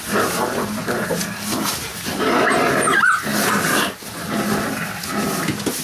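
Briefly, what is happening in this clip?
Five-week-old bandog puppies nursing at their mother, making a busy, irregular stream of short cries, whimpers and grunts.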